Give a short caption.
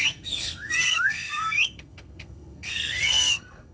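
Alexandrine parakeets calling: a busy string of short, shrill squawks and chirps that sweep up and down in pitch. Some come in quick runs of three or four, with brief pauses between the bursts.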